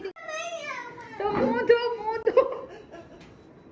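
A young girl's high-pitched voice calling out and talking briefly, the pitch sliding down at the start.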